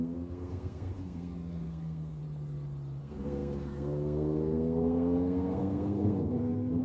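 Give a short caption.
BMW R1200 GSA motorcycle's boxer-twin engine under way, its pitch falling as the bike slows for bends and rising again as it accelerates out of them.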